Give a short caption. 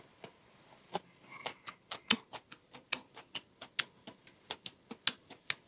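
Close-up eating sounds: sharp, isolated mouth clicks and smacks as a mouthful of pepperomia-and-shrimp salad is chewed.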